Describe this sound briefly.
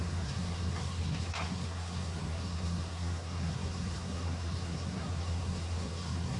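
A spatula stirs and scrapes green peas and meat in a stainless steel wok, with sharp clicks and scrapes against the pan over a light frying sizzle.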